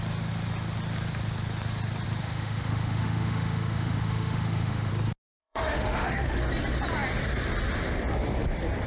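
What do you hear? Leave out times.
Rain and road noise heard faintly from inside a car.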